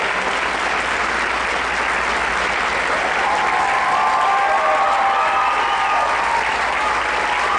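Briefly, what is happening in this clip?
Large audience clapping steadily, with cheering voices rising above the applause a few times.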